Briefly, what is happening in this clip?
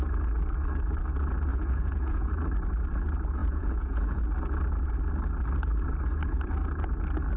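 Wind buffeting the microphone of a camera riding along on a moving bicycle: a loud, steady rumble with a few sharp clicks.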